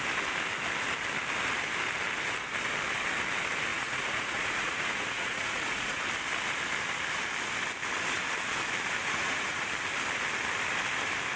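Heavy rain falling on shallow floodwater running over a lane: a steady, even hiss of rain on the water surface, mixed with the flow of the flood.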